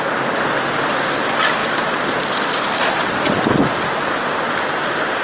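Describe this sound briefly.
Steady city traffic noise.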